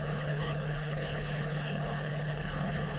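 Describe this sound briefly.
An engine idling steadily at one constant low pitch.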